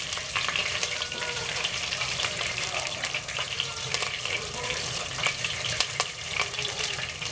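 Soaked vadi (lentil dumplings) and cumin seeds frying in hot oil in a pot, with steady sizzling and many small sharp crackles.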